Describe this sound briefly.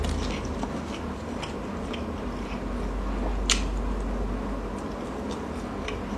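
A person chewing and biting food, faint, with a few small crunches and clicks.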